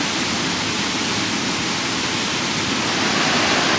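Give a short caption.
Falling water of waterfalls rushing steadily, a loud even hiss of water.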